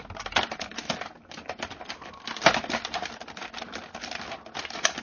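Hard plastic parts of a Jet Garuda transforming robot toy clicking and clattering as they are handled and fitted together, in quick irregular clicks with a couple of sharper knocks.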